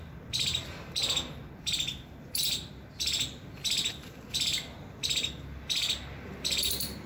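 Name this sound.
insect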